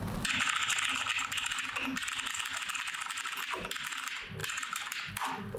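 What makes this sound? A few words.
keyboard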